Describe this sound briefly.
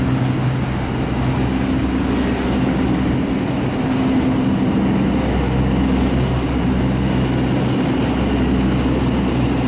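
Diesel locomotive's engine running with a steady low drone as it approaches hauling a passenger train, growing gradually louder as it comes near.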